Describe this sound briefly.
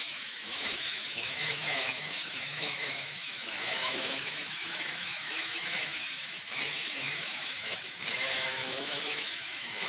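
Handheld electric rotary hammer with a chisel bit hammering at ceramic wall tiles, chipping them off the concrete.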